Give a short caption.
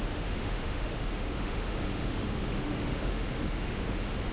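Steady loud rush of wind through the open door of a small jump plane in flight, with the plane's engine and propeller droning underneath.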